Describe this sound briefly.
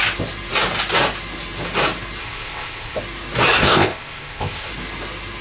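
Kitchen handling noises while meat is got ready by the stove: a few short knocks and clicks.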